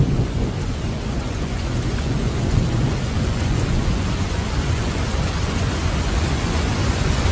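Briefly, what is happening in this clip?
Steady rain falling.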